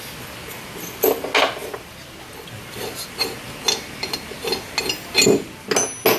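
Metal clicks, clinks and light knocks as the adjuster and its lock ring are worked off a recirculating-ball steering gearbox housing by hand. The knocks come scattered, the loudest near the end, one ringing briefly.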